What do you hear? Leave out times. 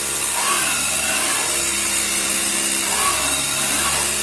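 AOKE DCZ7X CNC flatbed cutter running as its tool head moves back and forth cutting thick EPE foam.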